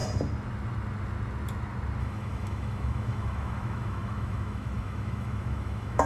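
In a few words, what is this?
fork and bowl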